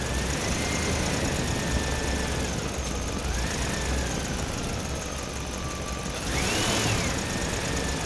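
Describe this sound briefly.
Engine sound revving up and down again and again, a whine that slowly rises and falls in pitch.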